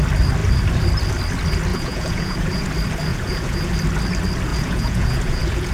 Late afternoon near a creek at a relatively remote small park in the Los Padres National Forest called Frenchman's Flat. Lots of crickets and birds and a few people enjoying the afternoon warmth.